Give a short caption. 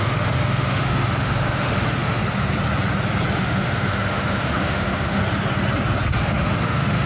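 A steady low motor hum under an even hiss of river water.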